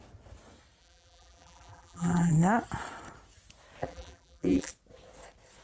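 Paper-covered cardboard album cover being smoothed with a bone folder and folded: faint rubbing and handling, then a short sharp rustle of the card about four and a half seconds in. A brief vocal sound with rising pitch comes in between and is the loudest thing.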